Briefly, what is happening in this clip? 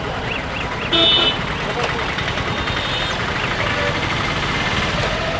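Busy street noise of a crowd talking over traffic.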